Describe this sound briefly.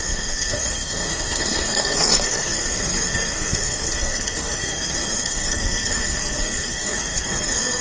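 Coleman 424 dual-fuel camp stove burner hissing steadily under pressure, its flame still tall and yellow, as while the generator is warming up after lighting.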